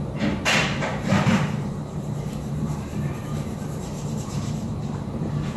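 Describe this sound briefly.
Felt-tip marker rubbing across paper while colouring in.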